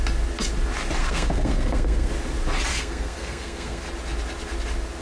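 Dry paintbrush rubbing and tapping on the wooden surface of a treenware bowl while dry-brushing paint. There is a quick run of light taps, then scratchy rubbing strokes, one louder stroke about two and a half seconds in, and more light taps near the end, over a steady low hum.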